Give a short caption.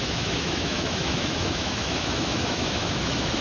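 Iguazu Falls.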